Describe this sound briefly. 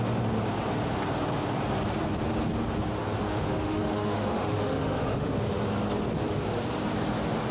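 Wind rushing on the microphone with steady water noise.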